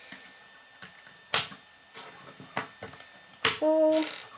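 K'nex plastic rods and connectors clicking and snapping together by hand against a wooden tabletop: scattered sharp clicks, two of them loud, about a second and a half and nearly four seconds in. A brief pitched tone follows just after the second loud snap.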